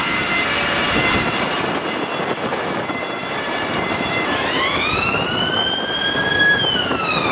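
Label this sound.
police siren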